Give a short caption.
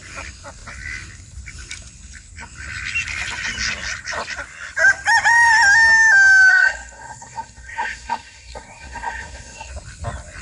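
A flock of domestic ducks quacking and chattering on the water.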